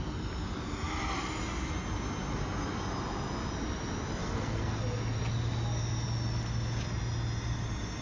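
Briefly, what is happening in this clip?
Parrot Anafi quadcopter flying low, its motors and propellers giving a steady high-pitched whine that wavers slightly in pitch.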